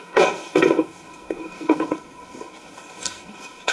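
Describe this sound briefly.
Handling clatter of a plastic jar and a snake hook knocking against a small stool: a series of separate knocks.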